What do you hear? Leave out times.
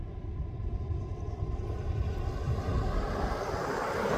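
Rumble of a Metro-North diesel push-pull train running fast along the far riverbank, mixed with wind on the microphone.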